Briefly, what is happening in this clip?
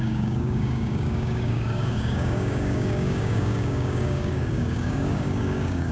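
ATV engine running under load through mud, its pitch rising and falling again and again as the throttle is worked.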